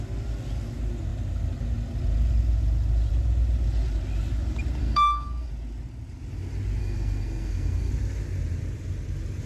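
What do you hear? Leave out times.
Low, steady diesel rumble of a small crawler bulldozer and dump truck working, pushing and unloading dirt.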